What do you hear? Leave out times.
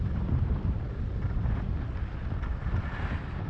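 Wind rushing over a GoPro's microphone on a downhill ski run, a steady low rumble, with the hiss of sliding over packed snow and a few brief louder scrapes as the rider turns.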